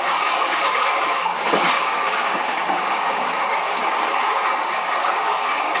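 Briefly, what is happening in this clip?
Steady rushing, bubbling water sound from a television playing a goldfish video, with a few light taps now and then.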